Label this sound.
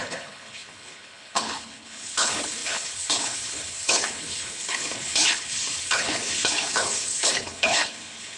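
frying pan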